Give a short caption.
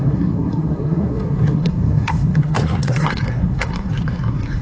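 Paddleboard paddle dipping into lake water.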